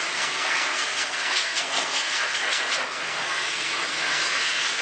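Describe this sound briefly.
Pet dryer blowing a steady rush of air over a wet Maltese's coat.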